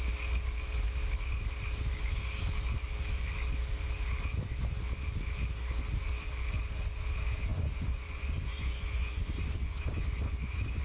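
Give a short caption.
Steady low rumble on the nest-box microphone with a faint electrical hum, and a chorus of frogs calling steadily in the background.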